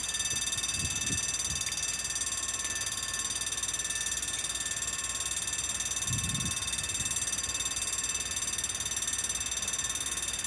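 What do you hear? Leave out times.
Level-crossing warning bell ringing rapidly and without a break, a fast mechanical clatter with steady ringing tones over it, the signal that a train is approaching and the barriers are down.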